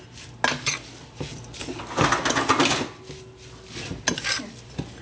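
A stainless-steel spoon scraping and knocking against the side of a metal pot while stirring a thick mass of grated mango and masala. The strokes are irregular, with a longer, denser stretch of scraping about one and a half to two and a half seconds in and sharp clicks near the end.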